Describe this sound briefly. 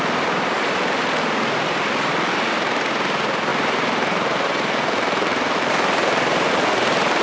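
CH-53E Super Stallion heavy-lift helicopter running on the ground.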